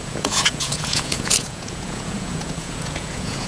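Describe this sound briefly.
Domestic cat purring steadily.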